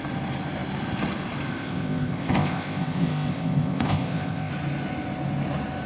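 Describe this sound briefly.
Boat engines running as boats pass through an inlet.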